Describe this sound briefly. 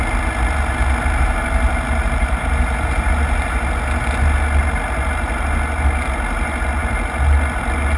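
Ski-equipped Piper Cub's air-cooled piston engine and propeller running steadily at low power as the plane taxis over snow.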